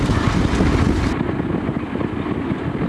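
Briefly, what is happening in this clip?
A car driving at speed alongside a moving train: a steady rush of road and engine noise heard from inside the car, with no clear rhythm.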